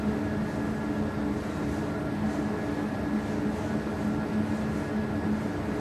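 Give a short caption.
Steady hum of industrial machinery in a factory hall, made up of several steady tones that hold without change.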